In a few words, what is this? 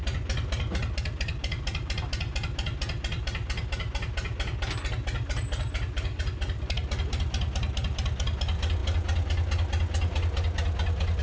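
tractor engine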